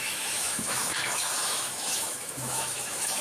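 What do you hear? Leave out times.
Handheld shower head spraying water onto a Shetland sheepdog's wet coat: a steady hiss of running water, with a few short sharp sounds now and then.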